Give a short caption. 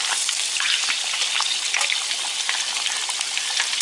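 Mung bean and shrimp batter cakes deep-frying in hot oil: a steady sizzle full of sharp crackles and pops.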